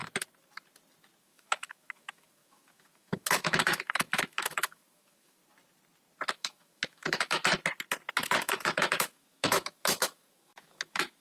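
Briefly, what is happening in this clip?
Typing on a computer keyboard.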